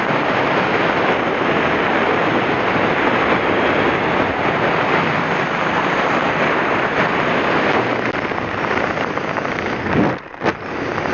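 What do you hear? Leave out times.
Wind rushing over a skydiver's camera microphone.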